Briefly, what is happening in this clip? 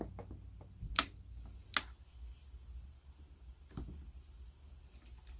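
Sharp metallic clicks and clinks of a screw-type gear puller and a steel gear being worked off its shaft, about a dozen separate strikes.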